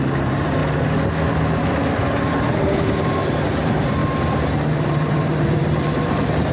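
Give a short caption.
Diesel engine of a John Deere 650K LGP crawler dozer running steadily.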